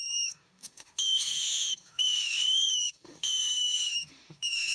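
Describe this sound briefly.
Rat caught in a wire cage trap giving repeated high-pitched alarm squeals: short, wavering shrieks in quick series.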